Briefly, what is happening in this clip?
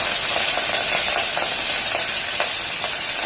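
Tempering sizzling steadily in hot oil in an aluminium pot, with scattered small crackles: mustard seeds, cumin, garlic, curry leaves and onions frying.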